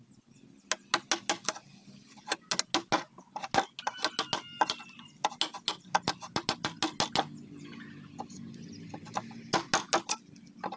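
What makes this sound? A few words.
chisel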